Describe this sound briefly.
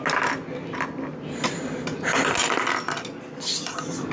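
Small plastic toy spinning-top pieces clicking and clattering against a hard tabletop: a handful of sharp knocks and rattles.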